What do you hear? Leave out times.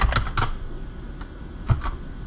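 Computer keyboard keystrokes, typed in short quick runs with pauses between them.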